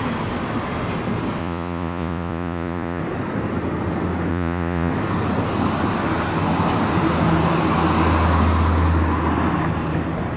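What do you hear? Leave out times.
Road traffic.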